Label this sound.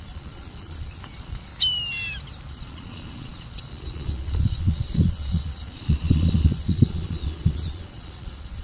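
hornbill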